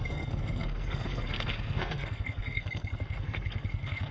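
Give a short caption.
Off-road vehicle's engine running at low, fairly steady revs while crawling a rough trail, with scattered crackles from the tyres over rock and gravel.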